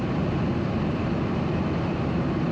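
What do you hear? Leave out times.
Steady cabin noise of a Boeing 737-800 in flight, heard from a window seat: an even, unchanging drone of its CFM56 jet engines and airflow, heaviest in the low range.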